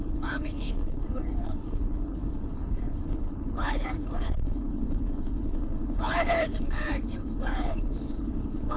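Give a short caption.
A car's steady road and engine drone heard from inside the cabin while driving, a constant low hum with a voice talking on and off over it.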